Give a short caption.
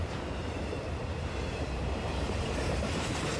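Double-stack intermodal freight train rolling past close by.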